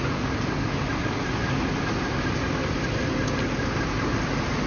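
Diesel bus engine idling: a steady low engine sound with no change in pace.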